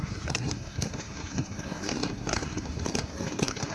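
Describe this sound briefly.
Bicycle rattling and clattering as it rides over cobblestone paving.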